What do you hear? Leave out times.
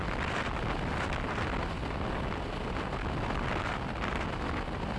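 Wind rushing over the microphone of a camera on a moving vehicle, mixed with road and engine noise: a loud, steady rush with no breaks.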